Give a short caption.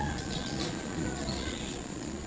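Birds chirping now and then over a low rumbling background noise, with a faint steady high-pitched tone.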